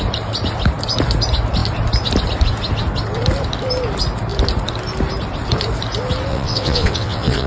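Footsteps on a tarmac path, with small birds chirping faintly. From about three seconds in, a pigeon coos in a repeated series of low, arching notes.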